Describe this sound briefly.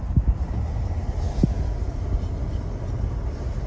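A truck driving slowly, heard from inside the cab as a steady low rumble.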